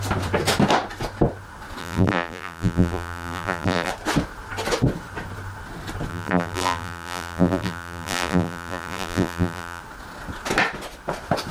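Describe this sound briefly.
Scattered light knocks and clicks of engineered hardwood planks being handled, tapped together and set down into floor adhesive.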